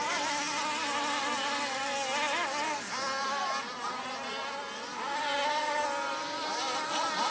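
Racing boat engines running hard at high revs as a boat speeds past, their pitch wavering up and down.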